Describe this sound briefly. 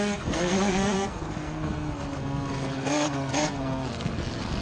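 Dirt bike engine under race throttle, its pitch climbing and dropping repeatedly as the rider opens and shuts the throttle through the gears, with wind rushing over the on-board microphone and a few knocks from the bike hitting bumps.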